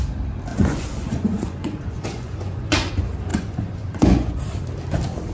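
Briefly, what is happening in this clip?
Cardboard shipping box being opened: packing tape cut with scissors and stiff cardboard flaps pulled open.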